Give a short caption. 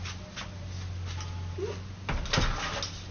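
Scattered knocks and clicks of objects being handled and moved.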